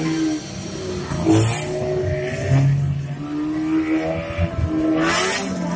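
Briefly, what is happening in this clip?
Engines of several old demolition-derby cars revving up and down as they manoeuvre, their pitch rising and falling.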